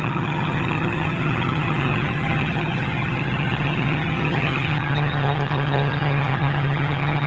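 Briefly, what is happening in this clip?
John Deere 5105's three-cylinder diesel engine running steadily at working revs while it drives a rotavator.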